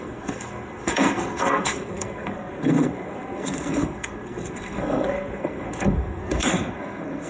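Several clunks and metallic knocks with rustling between them, the sharpest one near the end, as a newly fitted hydraulic clutch slave cylinder on a 1978 Jeep CJ7 pushes the clutch fork against its return spring.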